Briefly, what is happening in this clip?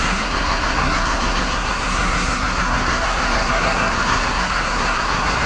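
Plasma cutter cutting through the steel truck body: a loud, steady hiss, with an engine running under it in an even pulse.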